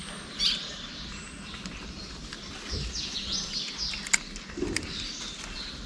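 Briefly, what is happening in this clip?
Cats crunching dry kibble from a small dish: scattered crisp clicks and crunches.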